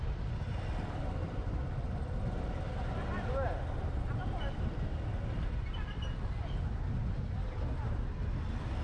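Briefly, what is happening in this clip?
Steady low rumble of road and engine noise from a vehicle driving slowly along a dirt street, with passing traffic and street noise around it.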